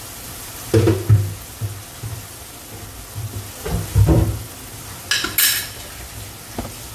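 A cooking utensil knocking and scraping against a pan while ground pork is stirred, over a faint steady sizzle, with a few sharp knocks and two bright clinks about halfway through.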